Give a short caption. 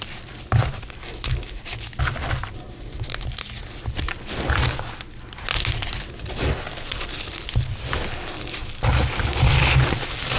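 Hands crushing and crumbling handfuls of reformed gym chalk: a dense, irregular crackling crunch.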